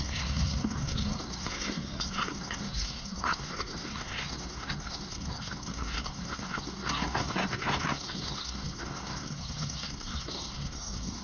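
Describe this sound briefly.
Crickets chirring in a steady, high-pitched buzz, with a few scattered clicks.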